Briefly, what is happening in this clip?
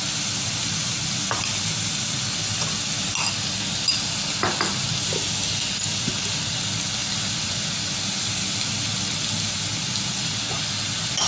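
Scattered sharp clinks and clicks of a metal spoon against a ceramic bowl and of bottles and flip-top caps being handled while a soy sauce, rice vinegar and sesame oil dressing is measured out, over a steady background hiss.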